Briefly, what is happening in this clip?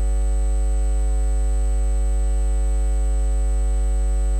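Steady low electrical mains hum with a thin high whine above it, unchanging throughout, with no other sound.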